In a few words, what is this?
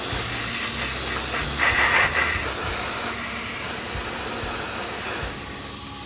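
airbrush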